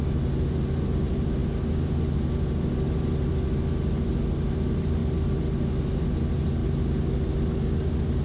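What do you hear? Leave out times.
Helicopter in flight, heard from inside the cabin: a steady, loud drone of engine and rotor, with several low hums held at a constant pitch.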